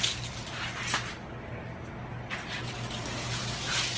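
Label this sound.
handling noise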